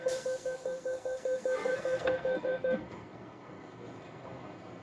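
MTR M-Train door-closing warning, a rapid beeping of about five beeps a second. The doors slide shut with a hiss and close with a knock about three seconds in, when the beeping stops.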